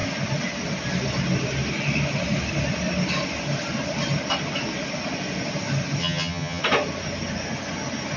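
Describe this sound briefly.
Steady outdoor street noise with a vehicle engine running.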